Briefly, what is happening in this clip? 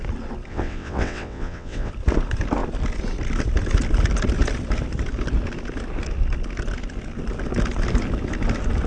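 Electric enduro mountain bike riding down a rough trail: tyres crunching over rocks and dirt, with frequent knocks and rattles as the bike jolts, over a steady low rumble.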